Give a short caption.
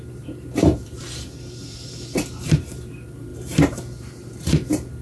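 Knife knocking on a cutting board while dicing green pepper.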